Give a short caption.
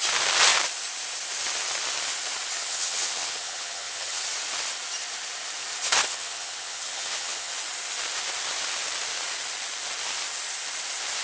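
DIMET cold-spray gun running, its compressed-air jet laying an aluminium powder coating onto a metal engine part.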